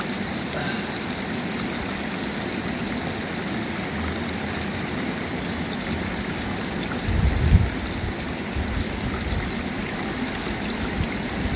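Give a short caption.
Shallow stream running steadily over rocks, with the pool's overflow spout pouring into it. A few brief low thumps come through.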